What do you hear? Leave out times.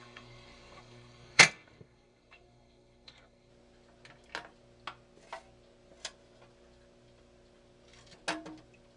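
Capehart flip changer's record-turnover mechanism cycling.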